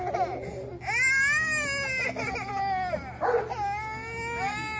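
A baby crying: several long cries, each rising and falling in pitch, the loudest starting about a second in.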